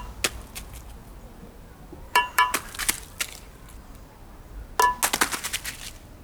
Sound effects > Natural elements and explosions
falling cone metal
Falling cone to the metal barrier
cone, falling, forest, metal